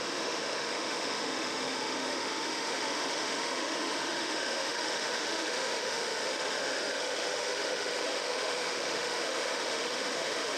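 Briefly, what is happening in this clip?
Farm-stock International Harvester tractor's diesel engine running hard under load, pulling a weight-transfer sled, a steady heavy drone throughout.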